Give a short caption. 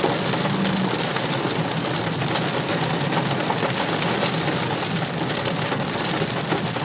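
Heavy rain drumming steadily on the car's roof and windshield, heard from inside the cabin, over a low steady hum of road noise.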